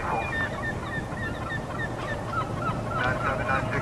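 A bird calling in a quick series of short notes, about three a second, over a steady low rumble.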